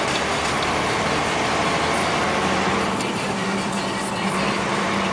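Engine and road noise inside the cab of a UD Trucks Quon heavy truck under way, steady throughout, with a steady low hum joining about halfway through.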